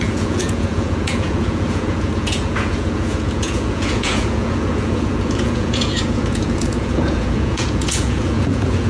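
A steady low hum with scattered small clicks and taps, the sharpest about four seconds in and two more close together near the end.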